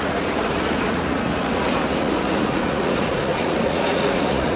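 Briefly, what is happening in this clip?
Boeing 747 freighter's four jet engines at takeoff power during its takeoff roll.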